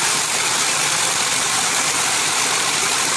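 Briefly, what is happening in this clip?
Angle grinder driving a homemade belt-sander attachment, running steadily with the abrasive belt sanding a wooden block.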